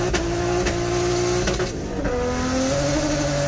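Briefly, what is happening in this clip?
Drift car's turbocharged 1JZ-GTE straight-six revving hard in the wet, heard from inside the cabin.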